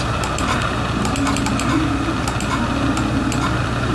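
Light, irregular clicking at a computer as a printer-driver setup wizard is stepped through: a dozen or so sharp clicks, bunched together around the middle, over a faint steady hum.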